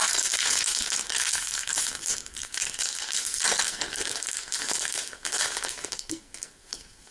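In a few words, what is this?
booster pack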